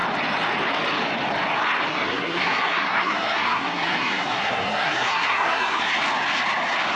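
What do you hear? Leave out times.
Fixed-wing aircraft engine running steadily, loud and continuous.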